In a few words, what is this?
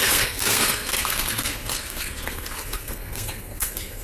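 plastic bag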